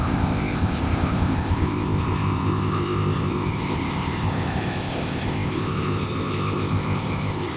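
Kartar 4000 combine harvester running at work cutting paddy: its engine and threshing machinery make a loud, steady drone.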